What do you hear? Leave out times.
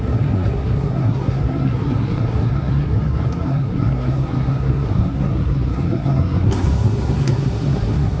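Semi truck's diesel engine running, heard from inside the cab.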